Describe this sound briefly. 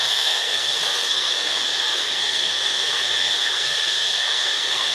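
Steady, unbroken high-pitched drone of an insect chorus in forest trees.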